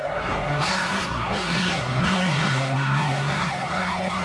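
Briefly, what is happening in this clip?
Several fire engine sirens sounding at once as a convoy of fire trucks passes.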